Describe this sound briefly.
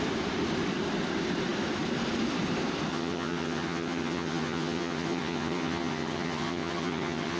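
A small waterfall plunging into a stream pool: a steady rush of falling water.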